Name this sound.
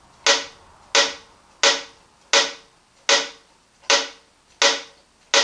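violin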